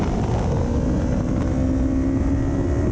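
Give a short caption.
Kawasaki Ninja 400 parallel-twin engine through an aftermarket full exhaust, heard onboard at speed under heavy wind rush.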